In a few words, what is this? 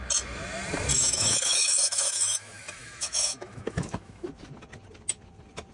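grinder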